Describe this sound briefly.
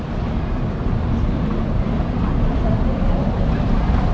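Wind rumbling steadily on the microphone of a handheld camera.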